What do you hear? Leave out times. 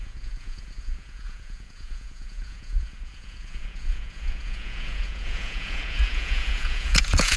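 Wind buffeting the camera microphone while skiing downhill.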